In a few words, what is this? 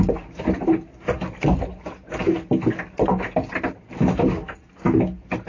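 boat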